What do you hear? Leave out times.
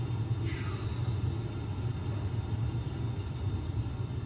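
A steady low rumble, with a few faint clicks and knocks scattered through it.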